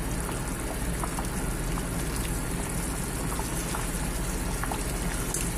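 Kaong (sugar palm fruit) in syrup with pandan leaves at a rolling boil in a large pot: a steady bubbling with scattered small pops, while a thin stream of liquid is poured in.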